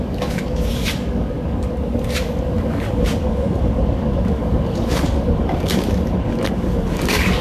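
Marelli 24/3 ceiling fan running, a steady motor hum with a constant mid-pitched tone, overlaid by irregularly spaced sharp clicks and taps, the loudest one near the end.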